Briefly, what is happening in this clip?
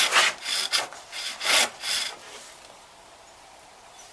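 Handsaw cutting through a piece of green trembling aspen, with rapid back-and-forth strokes in several runs separated by short pauses.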